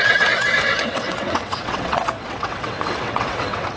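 Hooves of a pair of trotting horses clip-clopping on an asphalt road as a horse-drawn wagon passes, with a short high-pitched cry at the very start.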